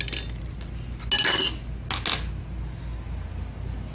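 Small steel screws and a screwdriver clinking on the metal of an industrial sewing machine as the feed dog screws are taken out and the screwdriver is set down. A few light clicks near the start, a short ringing clink about one and a half seconds in, and another just after two seconds.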